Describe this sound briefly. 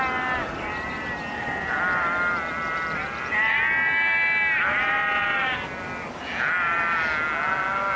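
A flock of sheep with lambs bleating over and over, quavering calls that often overlap.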